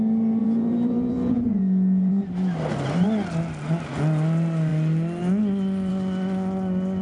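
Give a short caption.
Rally car engine running at high revs, its note held steady with small dips.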